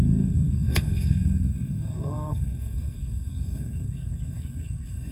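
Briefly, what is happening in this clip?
A golf iron striking the ball from the fairway.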